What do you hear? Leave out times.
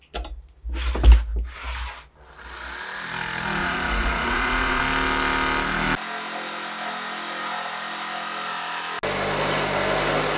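A few scattered knocks and taps from handling wooden pieces.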